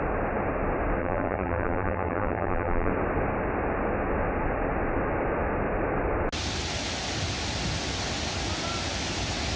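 Steady, loud rush of a large waterfall in heavy flow. About two-thirds of the way through it cuts abruptly to a brighter, slightly quieter rush of water tumbling through rocky rapids.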